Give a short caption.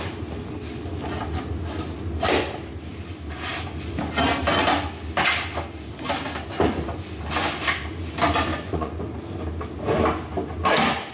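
Irregular clatter, taps and knocks of door sweep strips and their plastic packaging being handled on a floor.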